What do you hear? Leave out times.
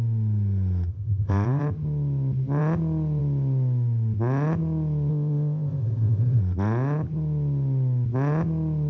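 A 2013 Ford Fiesta's engine free-revving through a full exhaust system.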